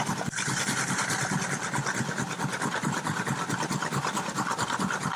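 Fresh green apple grated on the fine side of a metal box grater: rapid, even scraping strokes, several a second.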